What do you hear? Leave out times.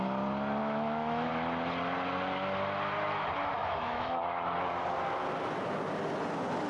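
2016 Porsche Cayman GT4's 3.8-litre flat-six engine revving hard through the gears.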